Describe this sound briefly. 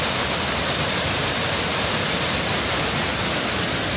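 Waterfall cascades rushing steadily over limestone terraces into turquoise pools.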